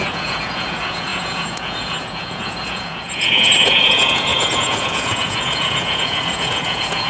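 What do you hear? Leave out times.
HO-scale model passenger train, a Union Pacific Challenger 3985 pulling yellow cars, running along the layout track with a steady mechanical rattle of small metal wheels on rail.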